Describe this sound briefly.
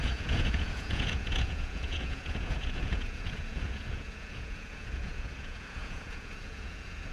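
Honda Africa Twin 1100's parallel-twin engine running at cruising speed under heavy wind rush on the microphone.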